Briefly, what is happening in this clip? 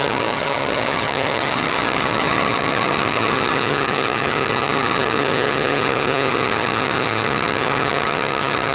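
John Deere 8R 370 tractor's engine idling up close, a steady hum.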